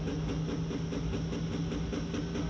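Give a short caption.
Pro Stock pulling tractor's turbocharged diesel engine under full load on a pull.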